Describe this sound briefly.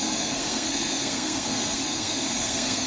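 Boeing 777-300ER's GE90-115B turbofan engines running at taxi power close by: a steady jet whine over a low rumble.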